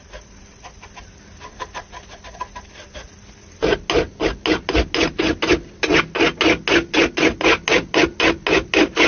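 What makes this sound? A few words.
file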